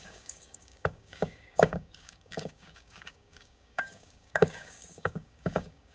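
A spoon stirring and pressing a thick rice-and-bean mixture in a stainless steel bowl, knocking and scraping against the bowl at an irregular pace.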